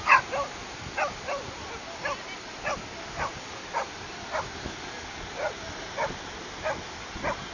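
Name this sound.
dog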